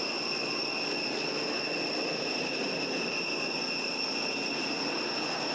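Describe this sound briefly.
Steady outdoor background: a constant high-pitched whine with overtones over a low, even rumble like distant traffic, with no distinct events.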